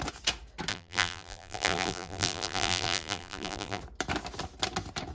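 Paper instruction leaflet being unfolded and handled, giving a rapid, irregular run of crisp crinkles and rustles with a couple of brief pauses.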